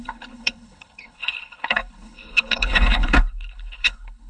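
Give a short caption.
Underwater audio from a GoPro in its housing on the seabed.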